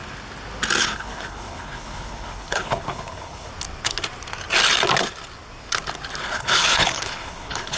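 Handling noises of die-cast toy cars on an orange plastic track laid over a wooden table: a few short scrapes and clicks, the loudest about halfway through.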